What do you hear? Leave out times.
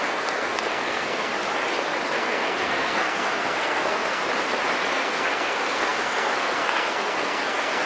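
An audience applauding, a steady, dense clapping that keeps up without a break.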